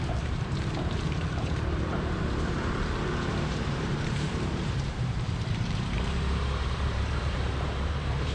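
Steady outdoor street noise with a low rumble of traffic and vehicle engines; the rumble grows stronger about two-thirds of the way through.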